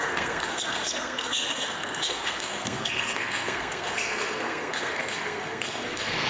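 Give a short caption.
Table tennis balls clicking off bats and tables, many rallies going at once, over the steady hubbub of a large sports hall.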